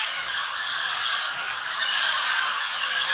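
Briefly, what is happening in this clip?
A flock of parrots and macaws calling over one another, a dense, unbroken chatter of screeches and squawks, with a thin steady high whine underneath.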